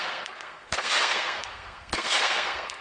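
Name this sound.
pistol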